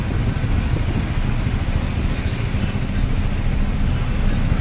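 Engine and road noise of a moving vehicle: a steady low rumble with no distinct events.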